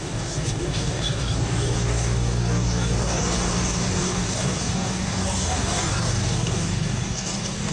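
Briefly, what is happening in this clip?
Road traffic.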